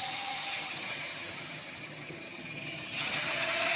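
Electric power tool motor whining at speed. It winds down with a falling whine after about a second, then starts up again with a rising whine about three seconds in.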